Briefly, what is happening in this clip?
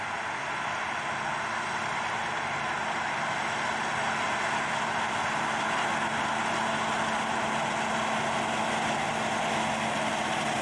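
Challenger MT775E crawler tractor's engine running under load as it pulls a Horsch Joker disc harrow through dry soil, along with the noise of the tracks and discs working the ground. The sound is steady and grows louder throughout as the tractor draws near.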